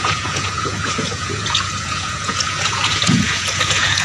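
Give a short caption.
Water splashing and bubbling steadily in an aerated fish tank.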